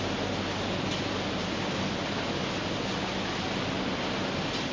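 Steady machinery noise of a plastic-packaging sorting plant: conveyor belts and sorting machines running, with a low hum under an even rushing noise. It eases off slightly near the end.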